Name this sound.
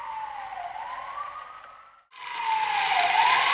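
siren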